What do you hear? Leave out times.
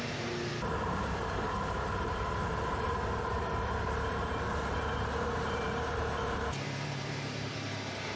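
Side-by-side UTV engine running as the machine drives slowly, heard from on board.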